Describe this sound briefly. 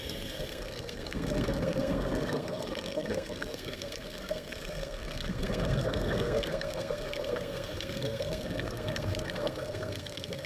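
Underwater sound heard through a camera housing.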